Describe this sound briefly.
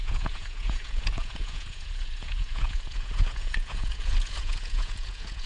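Bicycle riding over a gravel trail: tyres crunching on loose stones, with frequent clicks and rattles from the bike, under steady wind rumble on the microphone.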